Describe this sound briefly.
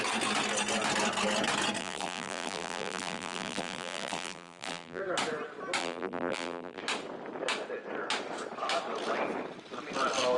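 Demolition derby car's engine running loudly with no exhaust pipes.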